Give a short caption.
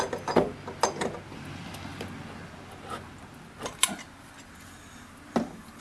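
Hammer tapping a putty knife into a joint of a wooden window sash: a run of sharp knocks, mostly in quick pairs.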